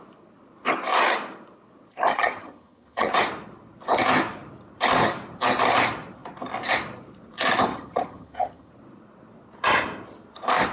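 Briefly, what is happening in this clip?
Chef's knife chopping on a stainless steel worktop, breaking a tortilla chip into crumbs: a string of irregular metallic knocks and crunches.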